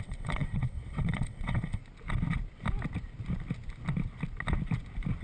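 A horse's hooves thudding on turf at a brisk cross-country pace, a regular beat of strides heard close up from the rider's seat.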